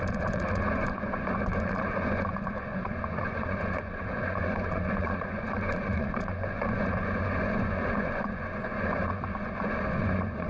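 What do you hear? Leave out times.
Dog sled running fast over a snowy trail: a steady, loud rush of the runners over snow and the sled rattling, with scattered small knocks and wind buffeting the microphone.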